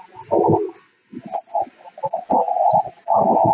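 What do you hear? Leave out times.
Garbled, choppy soundtrack of a video played over a web-meeting screen share, breaking up into muffled stuttering bursts with short dropouts, its content unintelligible.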